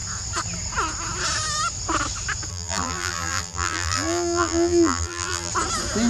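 Animal calls: short wavering squeaks and a longer, lower held call about two-thirds of the way through, over a steady high-pitched drone.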